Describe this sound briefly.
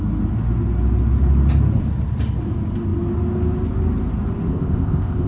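City bus engine and drivetrain running as the bus drives, a steady low rumble heard from inside the cabin, with the engine note rising gradually and a few short clicks.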